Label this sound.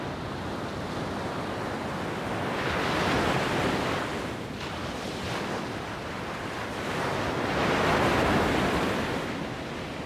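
wind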